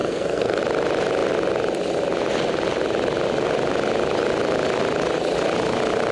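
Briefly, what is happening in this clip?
Rental go-kart engine heard on board from the driver's headcam, running hard, its pitch drifting up and down with the throttle through the corners.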